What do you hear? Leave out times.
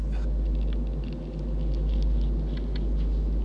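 Low, steady rumbling drone.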